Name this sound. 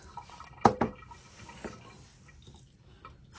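knife chopping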